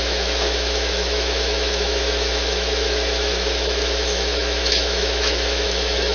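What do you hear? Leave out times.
Steady machine hum with a low drone and a higher whine over a soft hiss.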